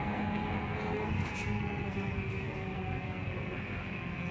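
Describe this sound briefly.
Cabin noise of a city bus on the move: engine and road rumble throughout.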